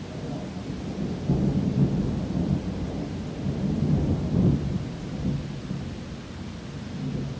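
Thunder rumbling over steady rain: a low rolling rumble swells about a second in, peaks twice, and dies away near the end.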